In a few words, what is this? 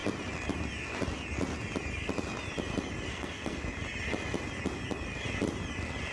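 firecrackers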